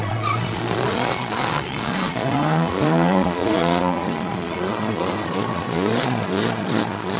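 Drift cars' engines revving up and down over and over as they slide sideways through the corners, with tyres skidding on the wet track.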